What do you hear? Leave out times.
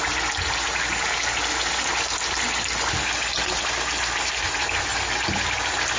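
Thin slices of Japanese sweet potato shallow-frying in oil in a nonstick pan over low-medium heat: a steady, even sizzle with a few faint scattered crackles.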